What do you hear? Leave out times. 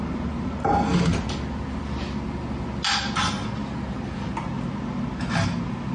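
Clatter of dishes, pans and a dishwasher's wire rack as a loaded lower rack is handled and pushed in: a handful of separate knocks and rattles.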